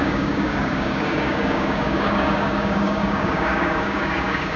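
A steady engine drone with a low hum, over a continuous rushing noise.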